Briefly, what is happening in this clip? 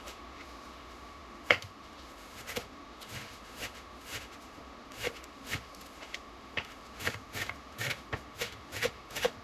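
Kitchen knife chopping fresh coriander on a wooden chopping board.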